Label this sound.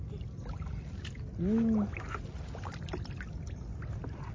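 water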